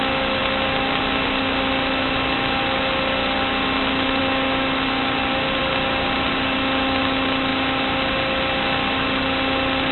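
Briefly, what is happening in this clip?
Steady electrical hiss with a constant hum and a few fixed tones that never change pitch, and no motor sound: the empty audio channel of an analog FPV video link.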